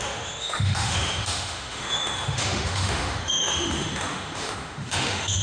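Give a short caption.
Table tennis balls clicking off paddles and tables, each hit a short high ping. The hits come at an uneven, overlapping pace, as from several rallies going at once.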